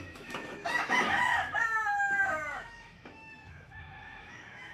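A rooster crowing once, about a second in, for roughly two seconds, the call falling in pitch at its end. Later comes a faint click of tin snips cutting sheet-metal gutter.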